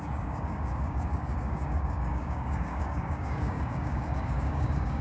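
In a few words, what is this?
train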